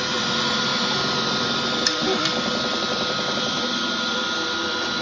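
A 3D printer running mid-print: its stepper motors whine in steady tones over a constant hiss, with two light clicks about two seconds in.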